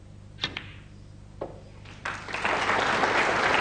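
Snooker cue tip striking the cue ball, then a second sharp click about a second later as the balls meet, followed by the audience in the hall breaking into applause for the shot, swelling up and carrying on loudly.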